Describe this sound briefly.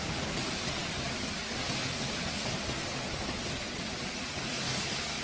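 Strong storm wind gusting through banana plants and trees, with wind buffeting the microphone.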